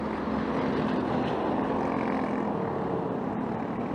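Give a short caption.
City street traffic: cars passing close at an intersection.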